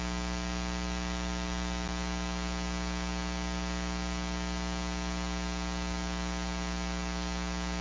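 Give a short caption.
Steady electrical mains hum on the nest camera's audio line: a low buzz with many evenly spaced overtones over a faint hiss, unchanging.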